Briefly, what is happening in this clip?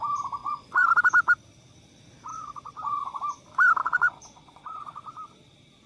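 Zebra doves (perkutut) cooing in repeated short phrases with pauses between them.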